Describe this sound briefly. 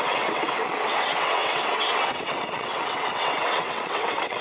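JR Freight EH500 electric locomotive hauling a long container freight train past: a loud, steady rumble with the rhythmic clickety-clack of the wagons' wheels over the rail joints.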